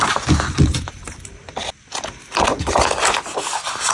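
Paper planner page and sticker being handled and rustled, then scissors snipping through the sticker sheet in a quick run of short cuts in the second half.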